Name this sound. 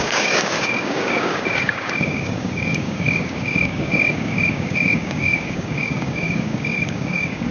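insect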